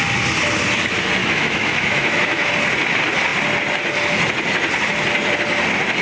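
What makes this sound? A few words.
level crossing alarm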